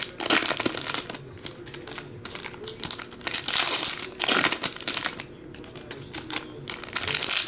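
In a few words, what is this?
foil wrapper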